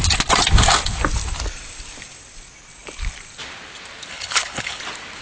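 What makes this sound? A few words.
fish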